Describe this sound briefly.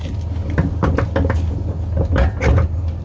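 A ride-on mower's rear wheel being worked off its transaxle axle by hand.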